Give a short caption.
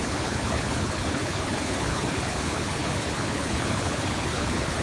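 River rapids: whitewater rushing steadily over and between rocks.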